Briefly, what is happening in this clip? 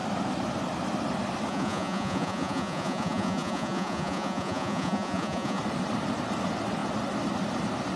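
Water pouring over a concrete weir into a shallow pool: a steady, unbroken rush.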